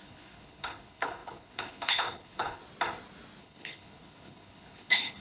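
A spoon clinking against a glass bowl as grated cheese is scraped out of it into a saucepan: about ten light knocks in quick succession, then one more near the end.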